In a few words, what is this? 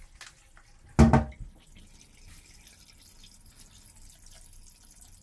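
toilet fill valve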